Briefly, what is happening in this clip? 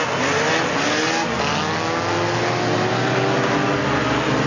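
Engines of a pack of small banger-racing cars revving hard together, several engine notes rising and falling over each other.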